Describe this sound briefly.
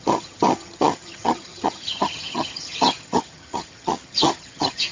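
European hedgehogs eating from a glass bowl.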